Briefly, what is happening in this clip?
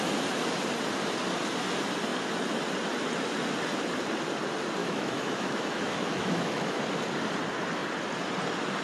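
Sea surf washing in over coastal rocks in a steady rush.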